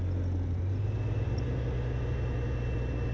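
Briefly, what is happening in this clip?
Polaris ATV engine running steadily as the quad climbs a dirt trail, heard from on board.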